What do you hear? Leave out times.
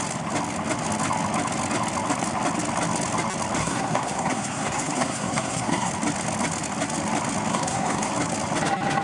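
Fowler steam ploughing engine running under load, its flywheel turning and winding drum hauling in the plough cable: a loud, continuous mechanical clatter with a rapid even beat and a steady whine.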